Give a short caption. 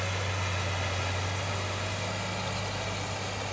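Heavy diesel engine of earthmoving machinery running steadily with a deep drone.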